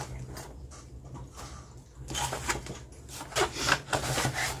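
Cross-stitch fabric and a piece of white card being handled: soft rustling and rubbing that starts about two seconds in, over a low steady hum.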